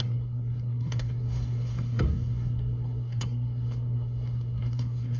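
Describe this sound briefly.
Sparse, faint metallic clicks of a double-row timing chain being fed slowly by hand over its sprockets while the crankshaft is turned, over a steady low hum.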